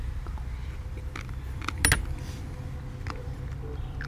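A metal teaspoon clinking twice in quick succession about two seconds in, set down after tasting, over a steady low rumble.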